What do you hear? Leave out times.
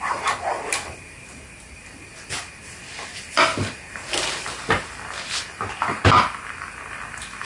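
Wooden spoon stirring in a nonstick pot of sauce, with scraping and a few separate knocks against the pot.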